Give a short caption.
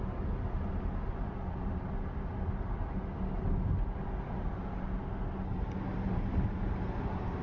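Car driving at steady speed, heard from inside the cabin: a continuous low rumble of road and engine noise.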